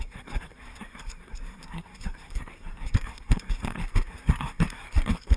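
Footsteps on a dirt path, heard through a body-worn GoPro as a run of thumps about three a second that grow louder about two seconds in.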